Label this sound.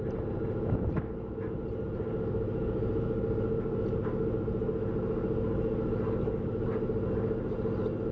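boat machinery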